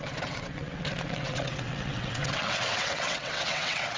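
Blood cockles being scrubbed by hand in a plastic basin of water: shells clattering and grinding against each other with sloshing, kneaded with both hands like rinsing rice to get the mud off. A steady low hum underneath stops about two-thirds of the way through.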